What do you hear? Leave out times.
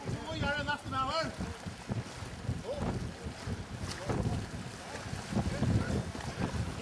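Wind buffeting the microphone over open water in a gusting low rumble, with voices calling out now and then.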